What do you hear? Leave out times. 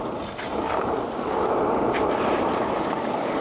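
Skateboard wheels rolling over rough asphalt: a steady gritty rumble that swells and eases, with several sharp clicks scattered through it.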